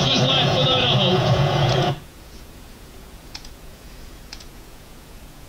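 Voices that cut off abruptly a little over one and a half seconds in, leaving a low hush broken by a few faint clicks.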